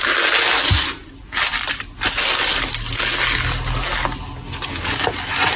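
Paper crinkling and rustling in several short bursts as a journal page is handled, quieter near the end.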